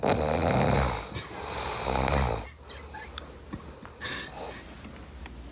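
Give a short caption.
A sleeping teenage boy snoring.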